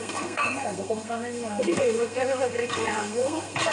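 Plates clinking a few times as they are wiped with a cloth and stacked, over continuous background talk.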